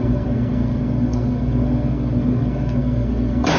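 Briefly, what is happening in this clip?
Steady low mechanical hum of kitchen equipment, with a few faint ticks.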